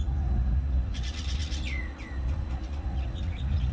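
A bird calling: a quick high chatter about a second in, then two short down-slurred whistles, over a steady low rumble.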